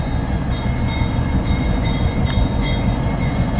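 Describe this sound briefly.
Diesel locomotive with a steady low rumble in the distance.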